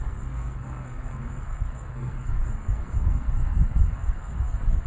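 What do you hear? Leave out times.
A steady, evenly pulsing high-pitched trill of insects.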